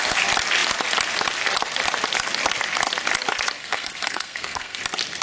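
Audience applauding, a dense patter of clapping that thins out and grows quieter near the end.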